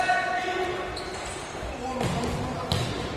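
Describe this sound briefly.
Futsal game in an echoing sports hall.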